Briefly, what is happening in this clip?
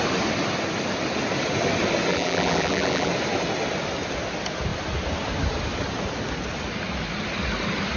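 Shallow stream rushing over rocks: a steady wash of running water.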